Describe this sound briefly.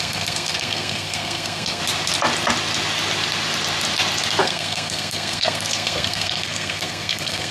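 Food frying in hot oil in a pan: a steady sizzle broken by irregular sharp crackles and pops of spattering oil.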